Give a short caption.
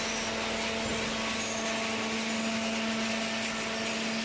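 Horizontal hydraulic cardboard baler running: a steady mechanical hum over an even wash of machine noise.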